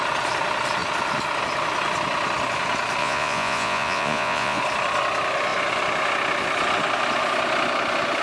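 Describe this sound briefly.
Tractor-drawn paddy straw baler running steadily, engine and baling machinery together.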